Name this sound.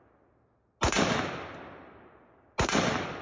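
rifle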